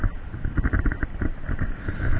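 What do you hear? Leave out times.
Water slapping and sloshing against the hull of a small boat in irregular low thumps, with a few short knocks and clicks.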